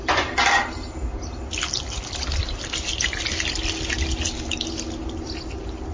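Pepperoncini brine poured from a glass jar into a cast iron Dutch oven, trickling and splashing faintly into the broth around the ribs. A short knock comes about half a second in.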